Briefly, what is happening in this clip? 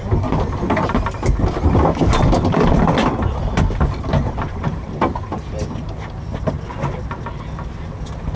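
Anglers cranking fishing reels while fighting hooked yellowtail from a boat, with frequent sharp clicks and knocks of gear, over a steady low hum. Indistinct voices come through now and then.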